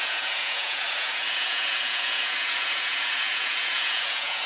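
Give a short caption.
Cellophane wrap crinkling as it is handled.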